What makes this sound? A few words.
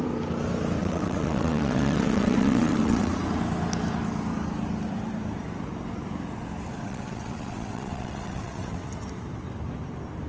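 car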